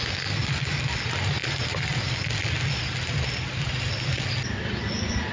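Pork chops grilling over a charcoal fire: scattered crackles and pops from the coals and dripping fat over a steady low rumble, until the sound changes near the end.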